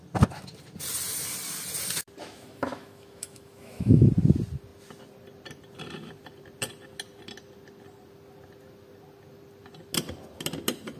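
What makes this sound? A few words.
spray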